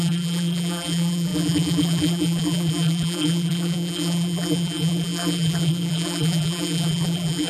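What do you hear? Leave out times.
Quadcopter's brushless motors and propellers running steadily, heard up close from the camera on board: a loud, even hum with a thin high whine above it, the pitch holding level as the drone hovers and drifts.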